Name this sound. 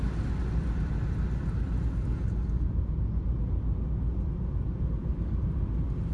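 water spray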